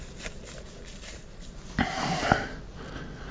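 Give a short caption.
Dry granulated sugar being poured out onto a sheet of newspaper laid over a beehive's frames: crackling, rustling paper and a running hiss of grains.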